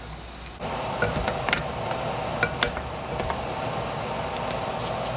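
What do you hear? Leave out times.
A pot of water coming to the boil on an electric hob.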